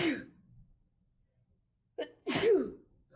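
A woman sneezing twice, about two and a half seconds apart, with a short breathy burst right after the second sneeze.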